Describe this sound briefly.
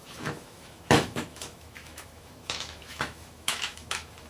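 Metal tools and steel suspension parts clinking and knocking irregularly as a wrench works on a removed strut and the strut assemblies are handled and set down on concrete, with a few short, denser rattles of metal on metal.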